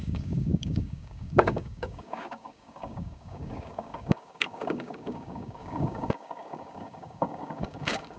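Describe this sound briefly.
Dry hay rustling and crackling as it is pulled by the handful from a stacked pile, with scattered sharp crackles.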